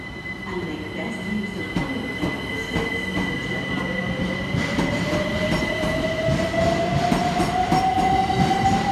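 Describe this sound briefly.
Class 387 Electrostar electric multiple unit pulling away along the platform.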